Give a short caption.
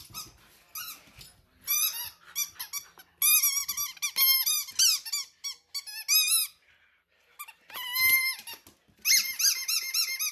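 Yellow rubber squeaky dog toy squeaked over and over during play with a Labrador puppy, short squeaks bending up and down in pitch.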